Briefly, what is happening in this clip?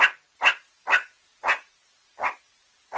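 Meerkat calling.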